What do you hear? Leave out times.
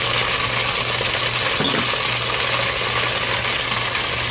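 Breaded chicken fillets deep-frying in hot oil in an electric deep fryer: a steady sizzle. A few short sharp clicks of metal tongs come through.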